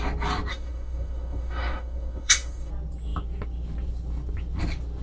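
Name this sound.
knife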